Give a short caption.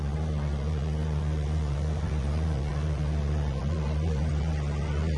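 A steady, loud, low mechanical drone, like an engine or motor running continuously without change.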